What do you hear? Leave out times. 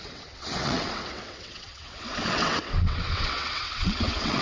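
Sea surf washing up and drawing back on a shingle beach, swelling and fading, with gusts of wind buffeting the microphone now and then.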